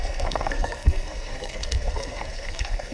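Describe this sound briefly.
Muffled water sound picked up by a camera underwater: sloshing and gurgling, with irregular low thumps and sharp clicks throughout.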